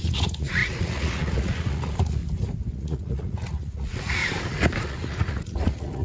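Wind rumbling on the microphone, with jacket fabric rustling close by and a few sharp crackles from a wood campfire.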